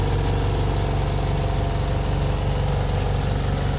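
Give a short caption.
Spin dryer of a Ramtons 10 kg twin-tub washing machine running steadily, its motor and drum giving a low hum as it spins water out of the clothes.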